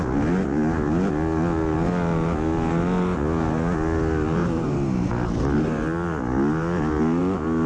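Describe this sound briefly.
Racing engine at full effort, its pitch climbing and dropping again and again as the vehicle accelerates, shifts and slows through a lap.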